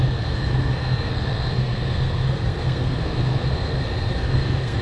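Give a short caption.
Steady mechanical drone of rooftop HVAC equipment running: a low hum under fan noise, with a thin, even high-pitched whine on top.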